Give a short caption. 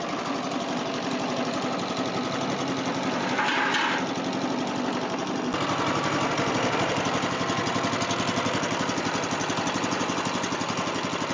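Homemade bandsaw mill's 13 HP gasoline engine running steadily, with a few sharp knocks as a log is handled on the steel frame.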